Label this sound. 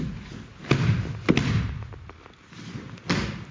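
thumps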